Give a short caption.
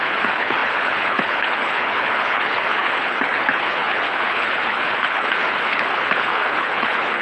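Black woodpecker pecking at a rotten fallen log.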